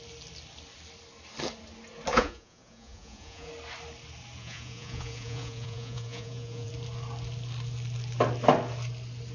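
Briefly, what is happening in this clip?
Chicken sizzling in a hot Griswold cast-iron skillet fresh from the oven, with a few sharp knocks and clatters as the pan is handled and the foil-wrapped brick is lifted off.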